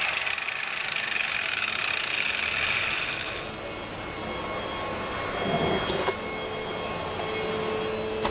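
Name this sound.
angle grinder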